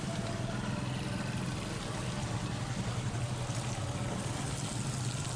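A vehicle engine running steadily, heard from inside the vehicle as it drives along a wet road, with a continuous low hum under road noise.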